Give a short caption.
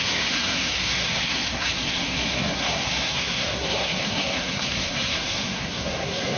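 Ground-level plaza fountain jets spraying and splashing onto wet paving: a steady rushing hiss of falling water.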